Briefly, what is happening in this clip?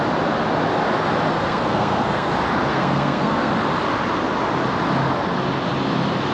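Car driving: a steady rush of tyre and wind noise that holds an even level throughout.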